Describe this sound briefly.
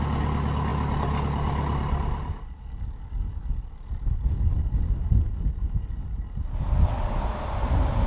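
A heavy vehicle's diesel engine running steadily.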